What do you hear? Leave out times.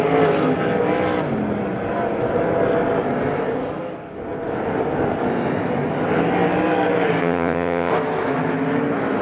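A field of winged sprint cars racing, their V8 engines running hard at full throttle. The engine note swells and falls as the cars lap.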